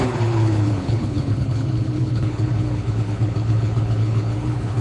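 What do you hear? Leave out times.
Polaris RMK Pro snowmobile's two-stroke engine revving up and down several times.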